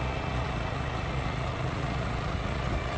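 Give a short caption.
Motorcycle engine running under way, with road and wind noise.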